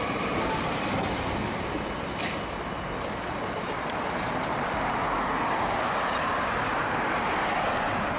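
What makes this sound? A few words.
fire truck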